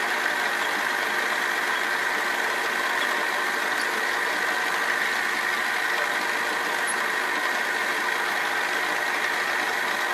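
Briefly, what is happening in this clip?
Milling machine running steadily, its spindle turning an end mill that cuts into an aluminum block, a constant machine whine.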